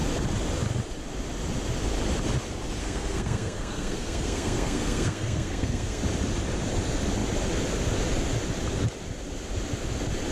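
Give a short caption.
Steady rushing of a mountain stream and a small waterfall pouring into a rock pool.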